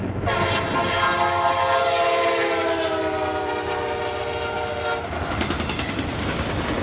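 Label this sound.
train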